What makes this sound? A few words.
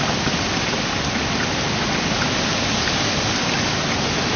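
water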